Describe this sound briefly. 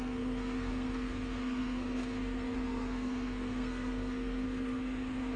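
Maize silage harvester running steadily while it cuts standing maize, heard from inside its cab: a constant, even-pitched machine drone with a dense rush of noise over it.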